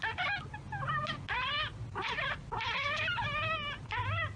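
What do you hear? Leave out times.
Tabby cat chattering.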